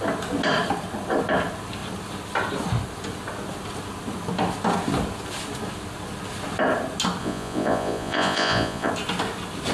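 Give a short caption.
Hand tools and metal parts clinking and knocking against the inner sheet metal of a car door as a window-regulator motor is fitted. Sharp, irregular metallic clicks come in bunches with short pauses between.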